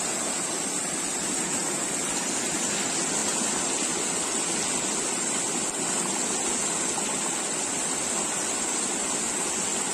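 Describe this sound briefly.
Fast, muddy river water rushing steadily past a hand net held in the current; a loud, even rush with no let-up.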